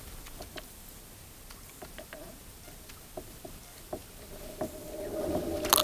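Light knocks and water sounds around a fishing kayak, with a steady hum coming in near the end and one sharp knock just before it ends.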